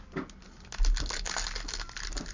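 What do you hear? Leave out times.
Crinkly wrapper of a Topps baseball card pack being crumpled and torn open by hand, with many sharp crackles and a few low handling bumps.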